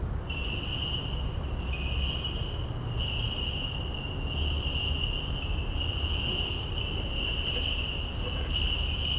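A steady high-pitched trill that sets in just under half a second in and keeps going, over a faint low rumble.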